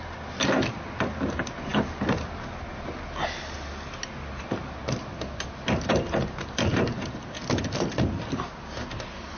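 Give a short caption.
Sharp clacks and knocks of windscreen wiper arms being lifted and set back against the glass and spindles by hand, coming in several clusters, while the return position of the newly fitted arms is checked.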